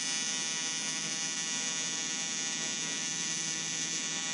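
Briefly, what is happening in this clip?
TIG welding arc buzzing steadily.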